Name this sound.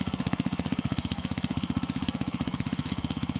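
quad engine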